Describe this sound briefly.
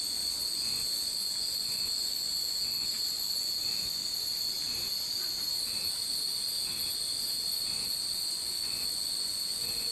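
Chorus of summer cicadas, a steady shrill drone, with hanging fūrin wind chimes tinkling in the breeze.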